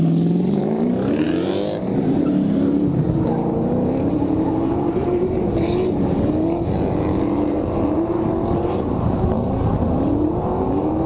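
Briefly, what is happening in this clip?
Drift car engines: a steady idle.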